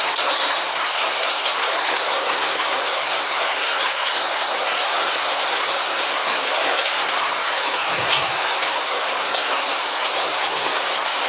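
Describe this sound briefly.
Steady rain falling on a surface, an even hiss with a few sharp ticks scattered through it.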